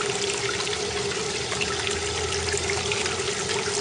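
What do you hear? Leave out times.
Tap water running steadily into a plastic tub of water and splashing as a cyanotype print is rinsed in it, washing out the unused emulsion. A steady hum runs underneath.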